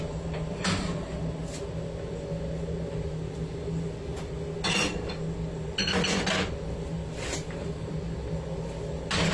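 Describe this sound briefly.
Kitchen clatter: scattered sharp knocks and clinks of cookware and cupboards being handled, about eight clear ones at uneven intervals, over a steady low hum.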